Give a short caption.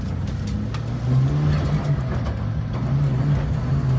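Mitsubishi Lancer Evolution III rally car's turbocharged four-cylinder engine heard from inside the cabin, revving up and dropping back again and again as it is driven hard through gear changes and corners.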